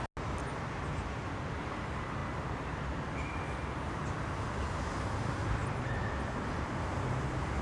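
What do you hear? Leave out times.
Steady freeway traffic: the tyres and engines of cars and trucks passing in a continuous rush.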